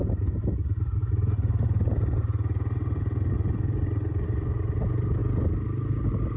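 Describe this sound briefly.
Motorcycle engine running steadily, heard from on the moving bike, with some rattles and knocks from riding over a rough dirt track.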